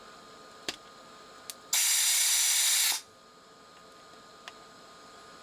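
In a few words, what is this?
desoldering gun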